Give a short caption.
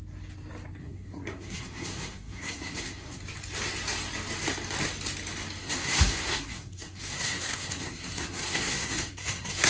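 Tissue paper rustling and crinkling as it is handled inside a cardboard shoebox, with intermittent scrapes and a few sharp knocks of the box and shoe. A steady low hum runs underneath.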